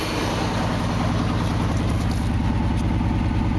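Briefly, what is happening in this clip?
1989 Chevrolet 1500 pickup's 350 V8 running at a steady idle.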